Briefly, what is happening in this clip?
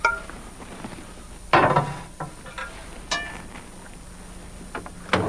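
Microwave oven door being opened and shut, with a glass bowl clinking as it is set inside.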